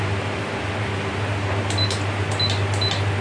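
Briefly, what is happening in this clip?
Control-panel buttons of an electric double-boiling slow cooker being pressed to set the cooking time, each press a short click with a high beep.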